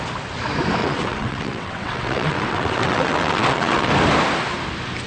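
Surf breaking and washing up a sandy beach, with wind on the microphone; one wave swells to a peak about three and a half seconds in and then fades.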